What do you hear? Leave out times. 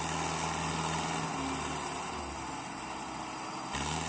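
Mahindra Arjun tractor's diesel engine running steadily under load, hauling a heavily loaded sugarcane trailer through the field; its pitch shifts a few times.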